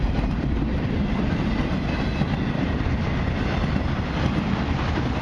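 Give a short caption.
A long freight train's cars rolling past, wheels clattering steadily on the rails.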